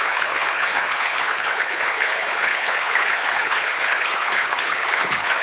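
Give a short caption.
Church congregation applauding steadily.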